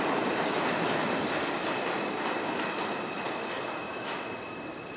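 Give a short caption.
An R142 subway train pulls into the station and brakes, with a loud rumble of wheels on rail. Thin, steady high squealing tones ride over the rumble, and the whole sound fades as the train slows toward a stop.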